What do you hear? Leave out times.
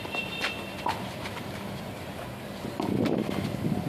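Sharp knocks of a tennis ball being struck on a clay court.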